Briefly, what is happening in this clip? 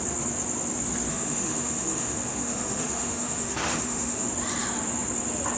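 Crickets chirping in a steady high trill over a constant low hum.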